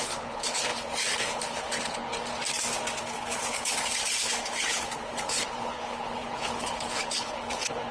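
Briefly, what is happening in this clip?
Belt grinder running with a faint steady hum while a hardened 1084 steel knife blade is pressed to the abrasive belt to grind the bevel. Each pass is a short scratchy hiss, and the passes come at irregular intervals.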